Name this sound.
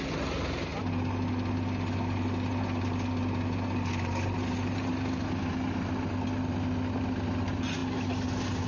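diesel engine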